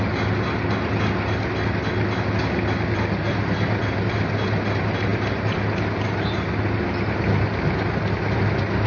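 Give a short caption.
A steady, unbroken low engine hum under an even haze of noise.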